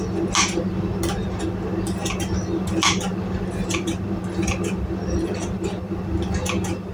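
Kitchen scissors snipping slices of cured ham: faint, scattered snips, with two sharper ones about half a second in and about three seconds in, over a faint steady hum.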